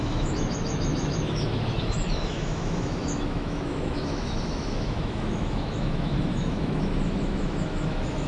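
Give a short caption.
Outdoor ambience: a steady rush of background noise with small birds chirping and twittering throughout.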